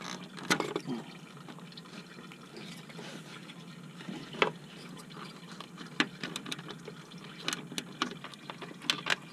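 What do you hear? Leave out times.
Coolant running out of the radiator's drain petcock through a hose, a steady liquid trickling and filling sound, with scattered clicks and knocks of hands handling the plastic radiator and its fittings.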